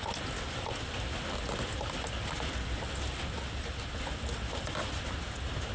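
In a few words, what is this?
screwdriver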